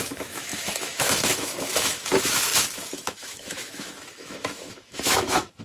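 Foil trading-card pack wrapper being crinkled and torn open by hand, in irregular sharp crackles.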